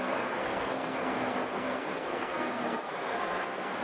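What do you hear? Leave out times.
Heavy rain pouring steadily onto a flooded street, with cars driving through the standing water.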